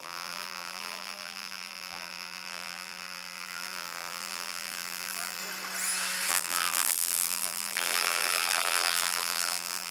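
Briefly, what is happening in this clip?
Radio-controlled car running on a dirt track, its motor whining and tyres churning loose dirt.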